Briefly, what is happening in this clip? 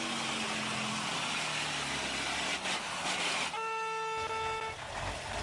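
Heavy truck engine running under load, its revs rising and falling.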